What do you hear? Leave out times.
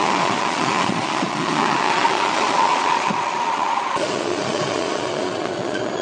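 A double-deck SNCF TER electric train (Regio 2N) running past with a steady rushing rumble.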